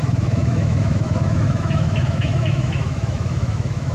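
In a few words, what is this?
vehicle engine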